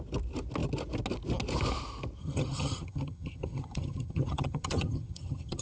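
A metal hand tool scraping and clicking against the plastic cable tie that holds a clutch-pedal return spring compressed, as it is worked to cut the tie. There are irregular sharp knocks throughout, the loudest about five seconds in.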